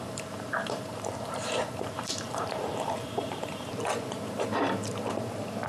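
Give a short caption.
Close-miked eating sounds: a person chewing a mouthful of food with the mouth closed, with scattered short, wet clicks and smacks of the lips and tongue.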